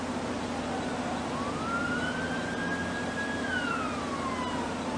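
Ambulance siren wailing, heard from inside a stopped car. One slow tone falls, rises about one and a half seconds in, holds, and falls again toward the end.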